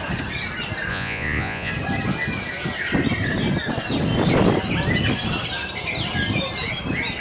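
Several caged white-rumped shamas (murai batu) singing at once: a dense, overlapping stream of quick whistles and chirps, over a low background rumble.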